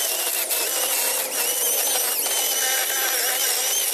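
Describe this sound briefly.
Electric drill spinning a sanding mandrel against carved wood, a steady high whine with grinding hiss.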